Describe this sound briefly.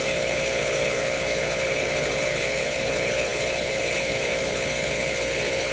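An electric fan running with a steady hum and whine, blowing to cool down a hot engine.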